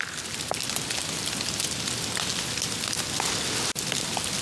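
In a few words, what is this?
crackling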